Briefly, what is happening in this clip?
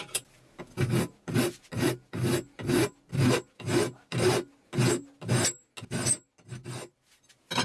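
Hand file rasping back and forth across the edge of a metal square-tubing piece held in a bench vise. A few light strokes come first.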